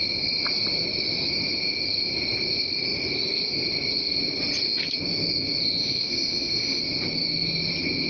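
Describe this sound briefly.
Crickets chirring steadily in a night chorus.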